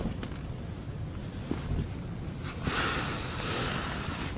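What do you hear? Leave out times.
A small roach hauled up out of an ice-fishing hole on the line: a few light clicks and taps.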